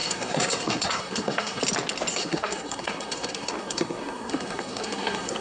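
Hoofbeats of ridden cavalry horses moving at pace over grassy ground. The irregular clatter is busiest in the first half and thins out after about four seconds.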